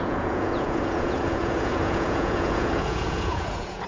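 Mercedes-Benz C-Class saloon driving slowly along a dry dirt track, engine running steadily over the noise of its tyres on the dirt; the sound fades near the end.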